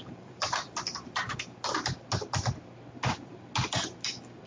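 Computer keyboard being typed on: a run of irregular, quick keystrokes as a parameter name is entered, with one louder key strike near the end.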